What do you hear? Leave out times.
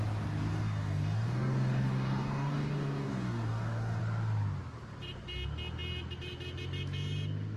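Four-wheel-drive vehicle's engine growing steadily louder as it approaches, its pitch rising and falling as the revs change.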